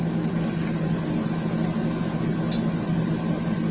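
Steady low background hum of room noise with no speech, unchanged throughout, with a single faint click about two-thirds of the way in.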